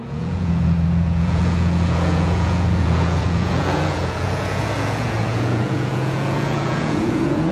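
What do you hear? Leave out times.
Several supercar engines idling together in a steady low drone.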